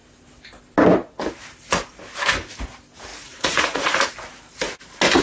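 Wooden spoon stirring a wet mix of grated sweet potato and coconut in a plastic mixing bowl: a thump about half a second in, then irregular short stirring and scraping strokes.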